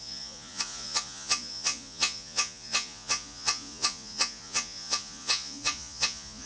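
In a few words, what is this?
hammer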